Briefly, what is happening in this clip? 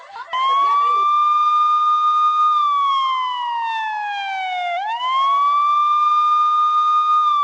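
Emergency-vehicle siren on a wail pattern. Four slow cycles.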